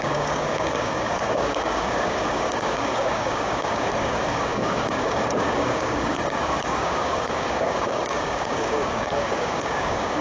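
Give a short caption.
Steady rain hiss with scattered, irregular sharp ticks of raindrops, over faint indistinct voices.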